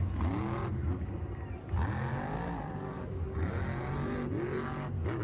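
Monster truck's supercharged V8 revving hard in repeated surges, its pitch sweeping up and down under a deep rumble as the truck wheelies and jumps.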